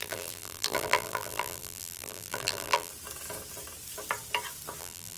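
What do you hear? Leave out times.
Minced ginger and garlic sizzling in hot sesame oil in a non-stick pan, frying until golden.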